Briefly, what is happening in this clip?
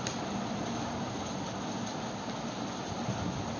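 A steady high-pitched chirring drone over constant background noise.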